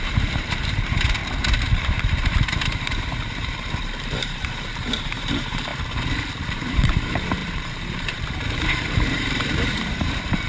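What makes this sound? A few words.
motorcycle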